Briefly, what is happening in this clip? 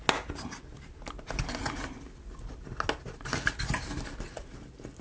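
Small wooden model-kit parts being handled and fitted by hand: irregular light clicks, taps and scrapes.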